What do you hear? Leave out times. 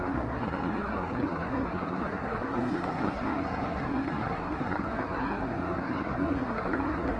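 Heavy rain falling on an umbrella overhead, a loud, steady patter, with the steady low hum of an idling ship's engine beneath it.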